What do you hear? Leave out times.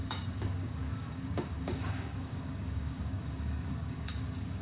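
A steady low rumble of kitchen equipment, with a few sharp clinks of stainless steel bowls being handled.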